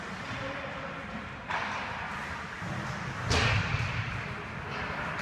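Ice hockey play in a rink: two sharp cracks of stick, puck or bodies against the boards, about two seconds apart, the second louder and echoing, with a few lighter clicks near the end.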